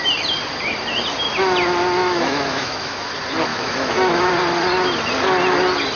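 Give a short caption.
Male Eucera long-horned bee buzzing its wings in uneven bursts, the pitch wavering, as it clings to an Ophrys orchid flower and tries to mate with it. Small high chirps sound faintly behind it.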